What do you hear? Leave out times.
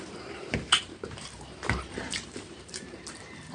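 Close-up chewing and wet mouth sounds of a person eating rice and stir-fried vegetables by hand, with many quick, irregular clicks and crunches.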